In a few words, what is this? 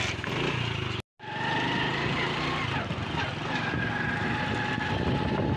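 motorcycle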